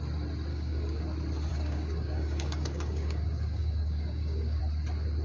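Steady low engine rumble, with pigeons cooing faintly over it. A quick run of light clicks comes about halfway through.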